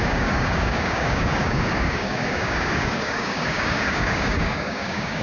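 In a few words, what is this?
wind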